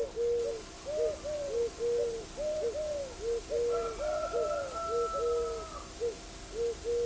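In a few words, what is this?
animal calls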